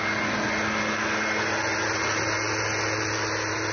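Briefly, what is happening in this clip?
Gas-powered backpack leaf blower running steadily at high speed, with a constant engine hum and a loud rush of air.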